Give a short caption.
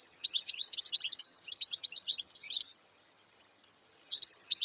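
European goldfinch singing.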